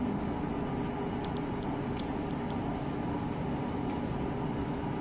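Steady machine hum and fan hiss from a powered-on SMT pick-and-place machine. Near the middle there is a quick run of about six light clicks.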